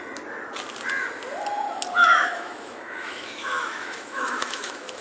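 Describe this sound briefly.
Crows cawing, a string of short calls.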